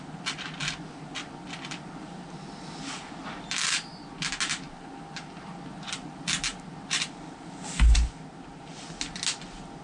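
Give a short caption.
LEGO plastic pieces clicking and clattering as they are picked from a pile and pressed together, in scattered sharp clicks at irregular intervals, with a few low knocks.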